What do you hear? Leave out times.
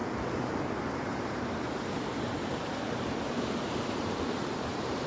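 Steady rushing of the Panjkora River, a fast mountain river running over rocks.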